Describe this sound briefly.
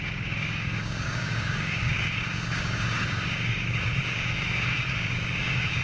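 Harley-Davidson Sportster air-cooled V-twin, bored out to 1250 cc, running at a steady cruise with wind rushing past.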